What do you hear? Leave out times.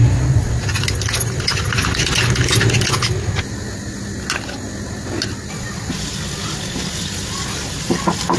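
Chicken fillets frying in a nonstick pan: a faint steady sizzle with scattered sharp taps and scrapes of a utensil against the pan.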